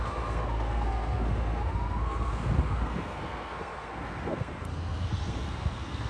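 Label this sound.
siren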